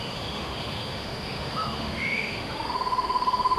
Shuishang Ln., Puli Township - Bird sounds
early morning, Bird sounds
Zoom H2n MS+XY
19 April 2016, 05:26